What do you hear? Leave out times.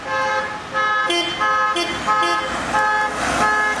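Multi-tone car horn sounding a fast repeating run of notes that change in pitch, ending in one long held tone.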